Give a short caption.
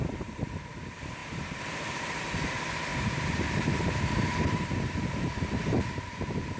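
W360 touchless car wash spraying a car with high-pressure water and foam: a continuous hissing rush of spray that swells and dips as the arm moves around the car, over a steady machine whine from the wash equipment.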